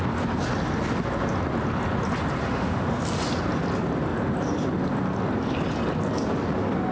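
Water poured from a container onto the cloth over a restrained man's face during waterboarding, meant to fill his nose, over a steady background hum.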